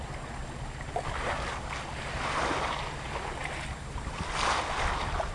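Water rushing and splashing along the hull of a 1964 Mercator Offshore 30 sailboat under sail, over a steady low wind rumble; the wash swells twice, about two and a half and four and a half seconds in.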